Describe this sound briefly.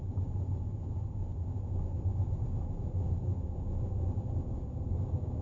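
Car driving at low speed, its engine and tyre noise heard from inside the cabin as a steady low rumble.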